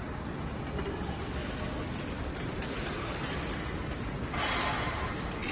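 Steady mechanical din of cookware factory machinery, with a brief louder burst of noise about four and a half seconds in.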